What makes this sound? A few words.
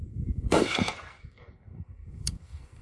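rifle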